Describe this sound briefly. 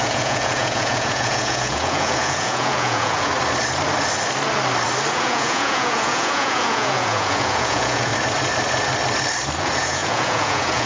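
Ford F100 pickup's engine running at a fast idle.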